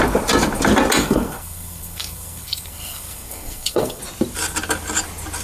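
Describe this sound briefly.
Hand ratchet clicking in several bursts, with clinks and knocks, as screws are backed out of an old baby stroller.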